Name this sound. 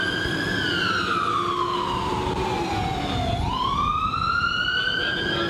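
fire engine siren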